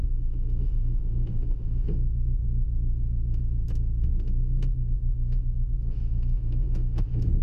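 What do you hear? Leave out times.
1998 Chevrolet Tracker's engine heard from inside the cabin, running steadily under way.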